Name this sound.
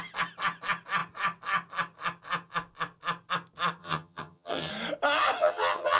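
laughter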